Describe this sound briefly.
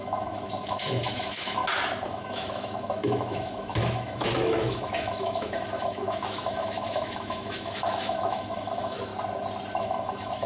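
Tap water running and splashing into a stainless steel sink as a clear acrylic protein skimmer tube is rinsed under it.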